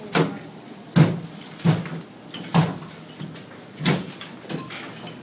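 A series of short, irregular knocks and bumps, roughly one a second.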